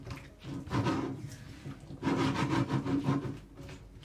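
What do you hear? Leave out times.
A spatula scraping and stirring chunks of yam and raw plantain, coated in spice powders with a little water, in a pan: rasping strokes in several spells with short pauses between them.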